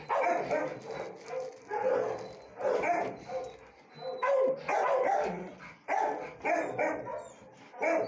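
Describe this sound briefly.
Dogs in shelter kennels barking almost without pause, bark after bark in quick succession.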